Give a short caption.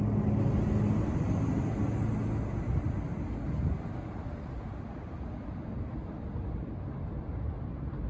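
Outdoor city ambience from an elevated subway platform: steady street traffic below.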